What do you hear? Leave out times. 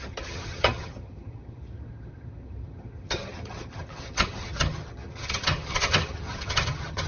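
Scrubbing pad rubbing back and forth against the metal interior of a toaster oven in rapid strokes.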